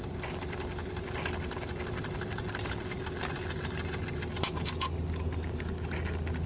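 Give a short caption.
Small steam engine running with a fast, even knock, fed by steam from a beer bottle boiler, with a steady hiss of steam escaping from a leaking joint.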